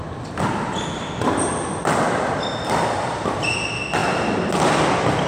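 Badminton rally: a quick series of sharp racket strikes on the shuttlecock and footfalls on the court, about one every half second. Short high squeaks ring out along with several of them, typical of shoes on the court surface.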